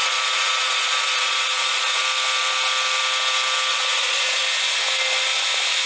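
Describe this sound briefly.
Metal lathe turning a part with a carbide-insert tool: a steady hiss of cutting as chips and coolant spray off the spinning chuck.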